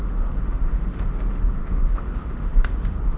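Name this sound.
computer keyboard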